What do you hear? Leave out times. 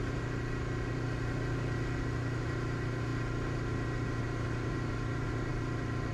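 Honda CBF500's parallel-twin engine running at a steady cruising speed, heard from on the motorcycle, its note holding one even pitch with no shifts or revs.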